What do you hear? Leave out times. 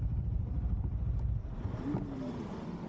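Motorcycle engine and road noise as the bike slows to a stop.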